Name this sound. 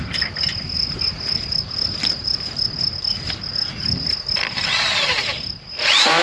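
drill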